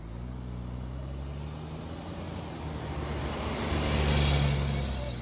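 Engine of a heavy motor vehicle running, rising in pitch just after the start, then swelling louder with a rushing hiss to a peak about four and a half seconds in before easing off.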